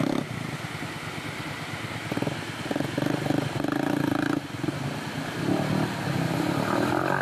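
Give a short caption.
Kawasaki Brute Force 750 ATV's V-twin engine revving hard as it churns through deep mud and water.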